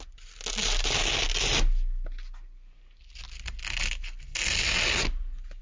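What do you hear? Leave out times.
Hook-and-loop (Velcro) strips being peeled apart by hand: a series of crackling rips, some slow and drawn out, others short and quick, with short pauses between pulls.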